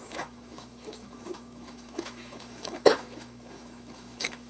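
Mostly near silence, with a few faint knocks and scrapes of a wooden pestle working seedy raspberry purée through a metal cone strainer; the clearest knock comes about three seconds in.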